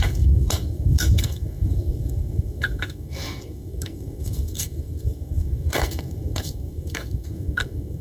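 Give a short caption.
Sharp knocks and cracks, spaced irregularly, as a small block is split into pieces with a blade.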